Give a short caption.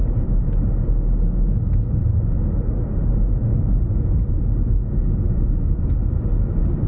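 A car driving at a steady pace: a continuous low rumble of engine and road noise, with a few faint ticks scattered through it.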